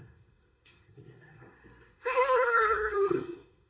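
A young child's whining cry: one long wail, starting about two seconds in and falling in pitch.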